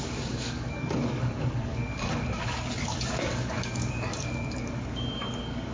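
Kitchen faucet running into a stainless steel sink while a platter of carrot and celery sticks is rinsed under the stream. Three sharp knocks come as the dish is handled, about a half, two, and three seconds in, the last being the loudest.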